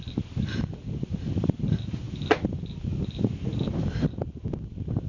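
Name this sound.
bird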